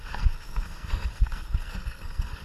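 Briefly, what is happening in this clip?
Mountain bike ridden fast over a rough cross-country trail.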